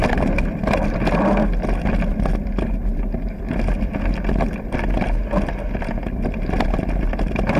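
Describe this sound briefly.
Mountain bike riding a loose gravel and stone trail: tyres crunching over the stones, with frequent small knocks and rattles from the bike, over a steady low rumble of air buffeting the camera microphone.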